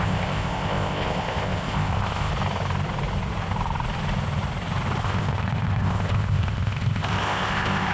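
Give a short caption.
Large helicopter running close by, with a steady rotor and turbine drone.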